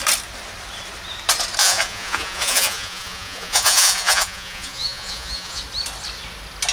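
Lava stone plates set down onto the steel bars of a HITAKI fire stand: a series of sharp knocks and clunks, the loudest about three and a half seconds in. Near the end the thick steel grill grate clinks as it is laid onto the frame.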